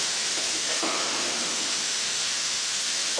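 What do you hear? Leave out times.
A steady loud hiss.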